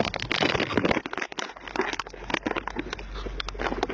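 Handling noise close to the microphone: a rapid, irregular run of clicks, knocks and crackles as the tinted glasses are fumbled in front of the camera.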